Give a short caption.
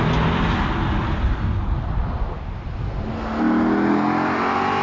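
Lexus IS F's 5.0-litre V8 revving hard as the car drives past, in two separate passes, its pitch climbing under acceleration and falling back between gears.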